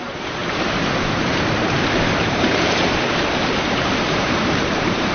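Steady wash of sea waves and surf, swelling in over the first half second and then holding even.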